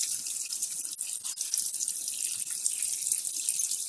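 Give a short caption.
Kitchen tap running full into a stainless steel sink, water splashing over anchovies in a colander as they are rinsed by hand.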